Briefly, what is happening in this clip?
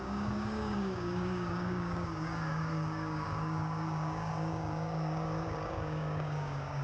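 Diesel pickup truck engine at full throttle, pulling a weight-transfer sled, a loud steady high-revving drone.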